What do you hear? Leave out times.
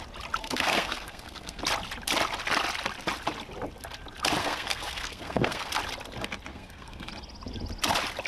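Water splashing and sloshing in irregular, repeated strokes of varying strength.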